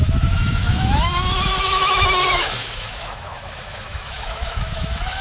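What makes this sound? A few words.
RC boat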